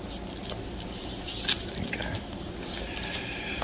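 Thin Bible-paper pages being handled and turned: faint, short rustles and small clicks.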